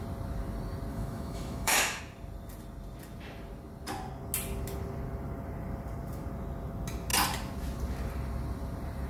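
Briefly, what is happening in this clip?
Capacitor-discharge welding machine firing test discharges: six sharp cracks at uneven intervals.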